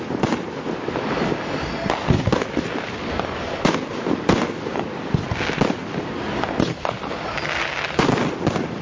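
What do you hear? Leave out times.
Aerial fireworks display: shells bursting in a rapid, irregular series of sharp booms and cracks.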